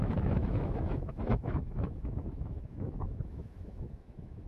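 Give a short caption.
Strong, gusty wind buffeting an action camera's microphone as a rumbling roar.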